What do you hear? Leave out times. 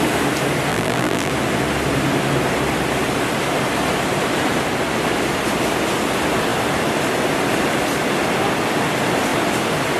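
Torrential cloudburst rain falling on a railway platform, its tracks and its canopy roof: a dense, steady rush of heavy rain.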